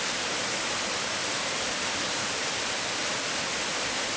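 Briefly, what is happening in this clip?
Steady rush of water running over rocks in a small stream or cascade, loud and unbroken.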